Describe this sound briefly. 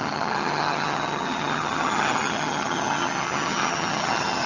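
Astra IVA metro train pulling into an underground station, its rumble growing louder as it arrives. Its drive whines, falling steadily in pitch as the train slows.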